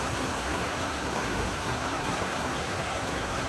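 Battered chicken pieces deep-frying in a large pan of hot oil: a steady, even sizzle.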